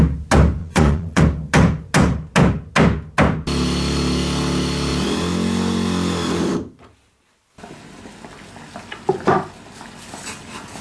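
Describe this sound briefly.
Hammer driving nails into wooden paneling.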